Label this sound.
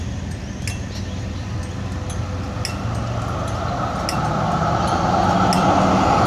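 street traffic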